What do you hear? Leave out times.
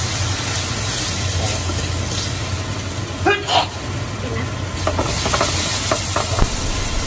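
Chicken and holy basil stir-frying in a non-stick frying pan: a steady sizzle.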